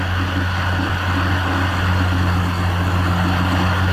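Steady low hum with an even faint hiss: the background noise of the recording's microphone chain.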